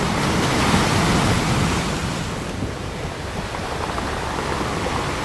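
Sea surf: waves washing in with a steady rush, swelling about half a second in and then easing off.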